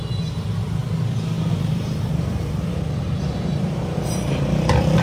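Steady low engine rumble, as of a motor vehicle running close by, with a few light sharp clicks near the end.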